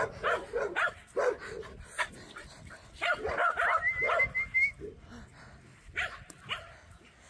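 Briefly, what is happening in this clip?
Dogs barking in repeated short bursts, on and off.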